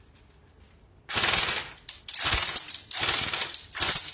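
KWA Ronin Recon ML airsoft electric rifle (AEG 3.0 ERG, electric recoil) firing full auto on an 11.1 V battery: about four short rapid bursts, the first a little over a second in.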